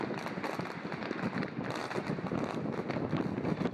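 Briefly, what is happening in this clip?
Dense, unbroken barrage of fireworks and firecrackers going off all over a city. Countless bangs and pops run together into a continuous crackle with no pause.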